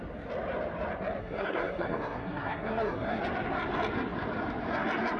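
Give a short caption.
Aircraft flying over: a loud, steady engine drone with a stack of held tones, from a fixed-wing display aircraft.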